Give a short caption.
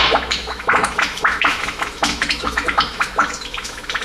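Red-hot metal ball sizzling and crackling in a glass of motor oil, the oil boiling violently around it.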